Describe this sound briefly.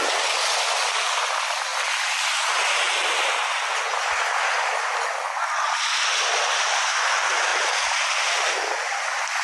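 Small waves breaking and washing up on a sandy beach.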